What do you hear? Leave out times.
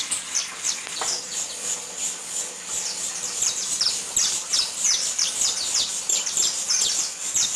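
Outdoor ambience: many small birds chirping rapidly over a steady high insect drone.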